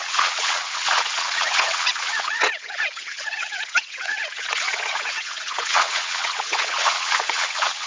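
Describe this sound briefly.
Steady rush of river rapids, with some splashing close by.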